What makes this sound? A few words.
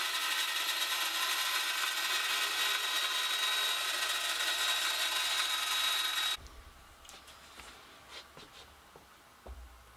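power tools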